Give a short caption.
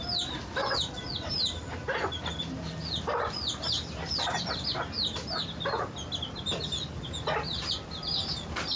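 A brood of young chicks peeping continuously.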